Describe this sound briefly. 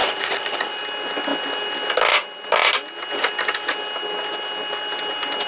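Wood chisel paring and clearing waste from hand-cut dovetail sockets.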